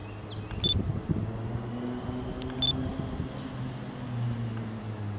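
Steady mechanical hum of a railway locomotive, a low drone with a higher held tone above it. Birds chirp briefly near the start, and two short sharp ticks with a brief high note sound about two seconds apart.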